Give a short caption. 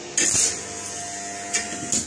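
Welding rod tapping and scraping against a rusty square steel tube, giving a few sharp clicks and short scraping bursts.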